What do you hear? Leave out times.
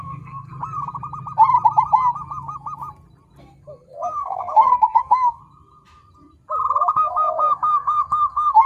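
Crossbred 'crossing' zebra dove (perkutut) cooing.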